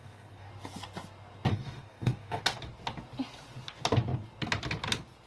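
A drawer being slid into a freshly assembled flat-pack dresser on its metal runners: a quick run of knocks and clatters as the drawer bumps into the frame and its rails rattle into place.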